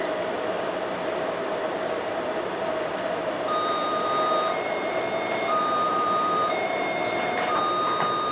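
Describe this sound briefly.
Taipei Metro C321 train: two short bursts of rapid high beeping as the doors close.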